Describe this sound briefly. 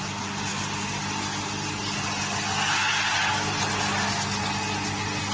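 Rotary turntable bottle washing machine running.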